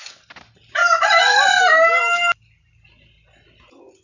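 A rooster crowing once, a single loud crow lasting about a second and a half that cuts off suddenly.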